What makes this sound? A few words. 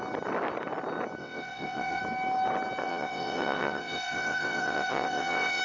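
siren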